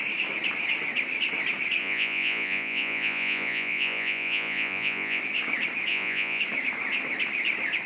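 Jump rope whirring through the air and ticking against the gym floor on every turn, in a fast, even rhythm of continuous skipping.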